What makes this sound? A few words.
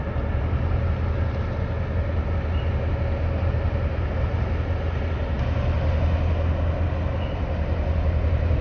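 ship engine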